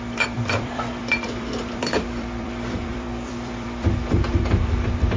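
Steel cylinder sleeve with its loaded piston clinking against the Detroit 6-71 block as it is lined up over the bore: a few sharp metallic clinks, two of them ringing briefly. About three and a half seconds in comes a rough, scraping rumble with small knocks, as the sleeve slides down into the bore.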